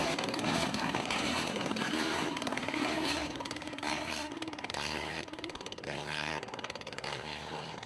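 Sopwith Camel's original 160 hp Gnome rotary engine running in flight, a loud buzzing engine note that grows somewhat fainter toward the end.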